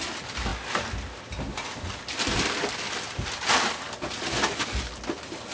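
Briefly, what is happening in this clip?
Plastic bags of frozen food crinkling and rustling as they are handled and pulled out of a chest freezer, with a few dull thumps.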